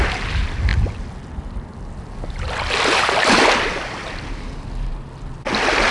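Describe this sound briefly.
Waves washing in on a shore.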